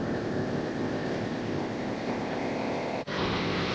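Steady wash of ocean surf mixed with wind buffeting the microphone. The sound drops out for an instant about three seconds in, then resumes.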